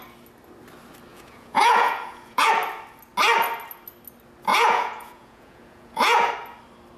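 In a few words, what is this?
dog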